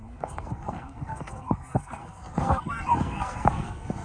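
Metal cutlery tapping and clinking against a plate in short, irregular strikes, a few a second, with faint voices in the background.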